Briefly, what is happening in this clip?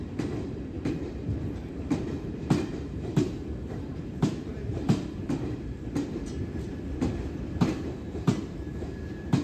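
Garib Rath Express passenger coaches rolling slowly past the platform, their wheels clicking over the rail joints in a steady clickety-clack over a low rumble.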